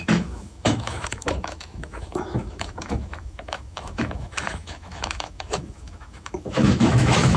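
Handling noise of a steel ring mandrel being picked up and settled against the lap: scattered light knocks and clicks, then a louder rustle of clothing and movement about six and a half seconds in.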